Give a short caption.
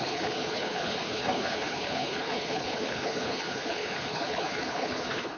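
Vapor blast cabinet (Vapor Honing Technologies Weekend Warrior) with its slurry gun hissing as it blasts a part.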